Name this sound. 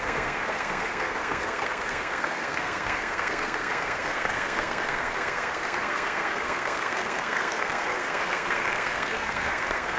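applause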